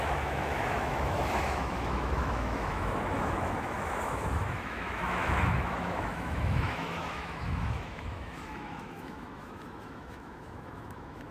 Sounds of a busy road